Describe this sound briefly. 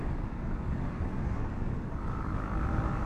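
Motorcycle being ridden at road speed, heard from a camera on the rider: loud wind rush on the microphone over a steady engine note that shifts in pitch several times.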